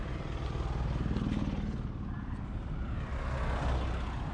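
Road traffic passing close by: a steady low rumble of vehicles that swells about a second in and again near the end.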